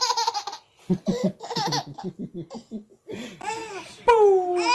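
A baby laughing hard: a long high laugh, then quick repeated bursts of laughter, then long squeals that fall in pitch near the end.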